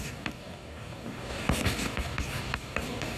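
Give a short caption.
Writing sounds: an irregular series of short, sharp taps of a writing tool on a hard surface.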